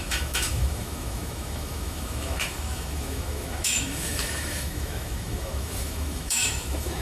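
Flat iron (hair straightener) being clamped and slid through hair, its plates clacking shut with a few sharp clicks, the loudest a little past the middle and another near the end.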